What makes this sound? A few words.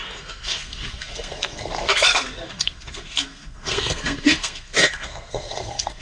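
dishes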